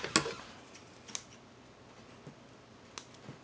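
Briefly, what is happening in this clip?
Small plastic shipping cup being handled.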